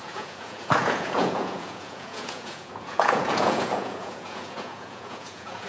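Bowling pins crashing as balls hit them, twice, about two seconds apart, each a sudden crack followed by about a second of rattling clatter, over the steady hum of a bowling hall.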